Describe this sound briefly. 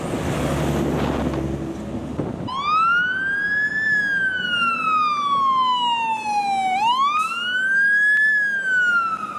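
Fire trucks on an emergency run.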